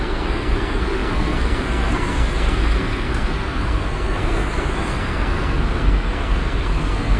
strassen- und bahnverkehr am stärksten befahrenen platz von köln - aufnahme: morgens
soundmap nrw: